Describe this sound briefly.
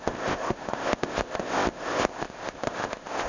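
Aerial fireworks bursting overhead: a dense, irregular crackle of many rapid pops and bangs, with no let-up.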